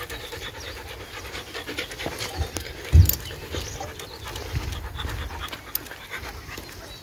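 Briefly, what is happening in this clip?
A dog panting, tired from a long walk in the heat, with faint footfalls and low bumps throughout.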